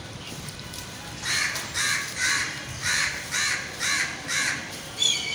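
Crow cawing in a steady series of about seven short calls, roughly two a second, followed near the end by higher bird chirps.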